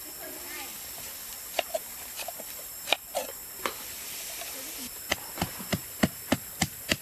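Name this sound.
grilling snails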